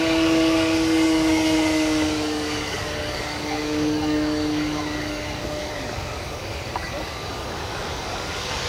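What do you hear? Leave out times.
A ParkZone P-51 Mustang electric RC model plane flying passes, its motor and propeller making a howling whistle whose pitch slides up and down as it dives, turns and climbs.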